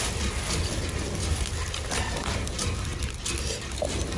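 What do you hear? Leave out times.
Dry twigs rustling and snapping in a few sharp clicks as they are laid by hand onto charcoal in a small brick hearth, over a low rumble.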